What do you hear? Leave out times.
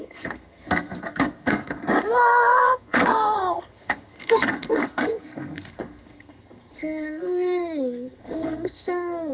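A voice making wordless exclamations and drawn-out calls that bend up and down in pitch, mixed with sharp knocks and thuds of plastic wrestling figures striking a toy wrestling ring.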